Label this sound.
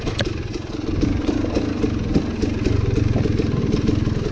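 dirt bike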